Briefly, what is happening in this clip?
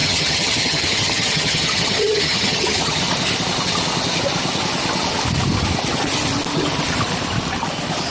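A steady outdoor background hiss.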